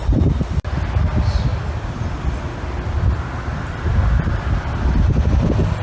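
Wind buffeting a phone microphone outdoors: an uneven low rumble that comes and goes in gusts, strongest about half a second in and again near the end.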